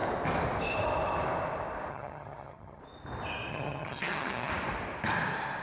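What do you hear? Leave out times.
Volleyball being hit by players' hands and forearms in a large gym hall.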